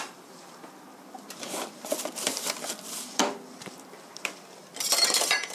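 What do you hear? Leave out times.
Dishes and metal kitchen utensils clinking and clattering on a table.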